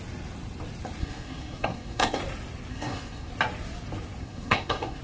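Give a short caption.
Wooden spatula stirring chunks of elephant foot yam in a thick, nearly dry masala in a nonstick pan, giving irregular soft scrapes and knocks against the pan over a faint sizzle as the last of the water cooks off.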